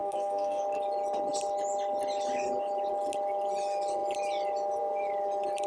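A knife cutting a sweet potato tuber into pieces on a wooden board, with a few sharp clicks as the blade strikes the board. A steady two-note hum runs underneath.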